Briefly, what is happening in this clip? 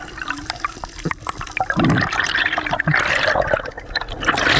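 Water splashing and bubbling in uneven surges, with scattered sharp clicks.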